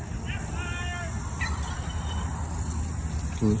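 A man's voice calling out to his dogs in the distance: one drawn-out, level call about a second in. A low steady rumble runs underneath.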